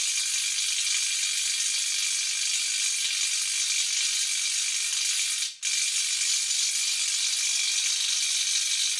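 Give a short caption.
Makita 18V cordless impact wrench hammering continuously in reverse against a bolt tightened to 700 N·m that it fails to break loose.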